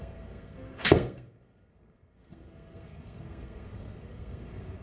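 Golf club striking a teed ball in an indoor simulator bay: a single sharp smack about a second in, with a short ringing tail.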